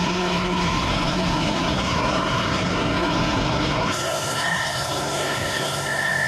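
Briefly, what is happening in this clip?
CNC router spindle (a handheld router fitted with a long half-inch cutter) running at speed and milling through white polystyrene foam blocks, a steady whine over the hiss of the bit chewing the foam.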